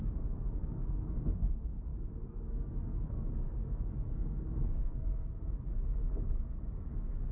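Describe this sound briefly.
Car cruising at highway speed: a steady low rumble of tyres on the road and the engine.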